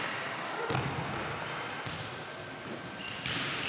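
Volleyballs being hit and bouncing on a hardwood gym floor: a few sharp thumps over the steady noise of a large, echoing gym.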